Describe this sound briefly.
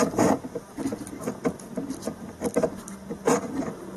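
Fingers twisting and folding over the stripped ends of thin stranded wire close to the microphone: faint, irregular rustling and small ticks.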